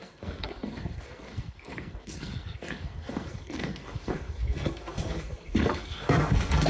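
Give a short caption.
Footsteps going up wooden stairs and across the floor.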